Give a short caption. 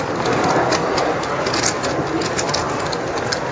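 Clay poker chips clicking as a player fingers and shuffles his stack: irregular clusters of sharp little clicks, over a low background murmur.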